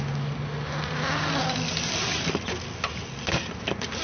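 BMX bike riding a concrete bowl: a faint tyre hiss, then several sharp knocks of the bike against the concrete in the second half. A steady low hum underneath stops about halfway through.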